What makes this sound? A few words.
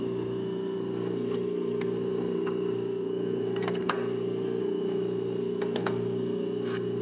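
vacuum pump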